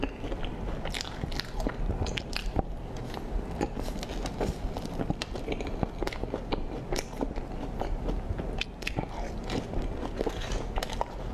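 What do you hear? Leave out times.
Close-miked chewing and biting of crumb-topped buns, the crisp crust crackling in many short crunches one after another.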